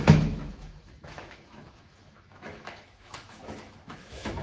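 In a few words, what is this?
knocks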